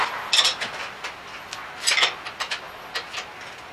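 Scattered sharp metallic clicks and clinks, some in quick ticking runs, from a socket and long bar being fitted onto and worked on a tow-bar bolt.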